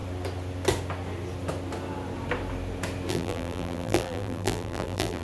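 Chess pieces being set down on a board and chess clock buttons being slapped in a quick game: a string of sharp wooden knocks, about one every half-second to second, the loudest at the start and about three and a half seconds in. A steady low hum runs underneath.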